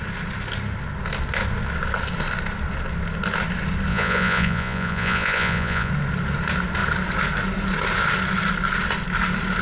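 Plastic packaging crinkling and rustling as a taped black plastic shipping bag is pulled open by hand, in irregular crackles, loudest about halfway through.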